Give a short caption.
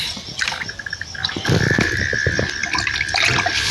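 Rustling and handling noise from a handheld camera being carried along.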